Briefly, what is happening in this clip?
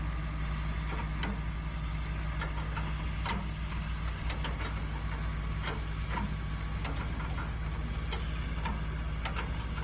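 An engine idling steadily.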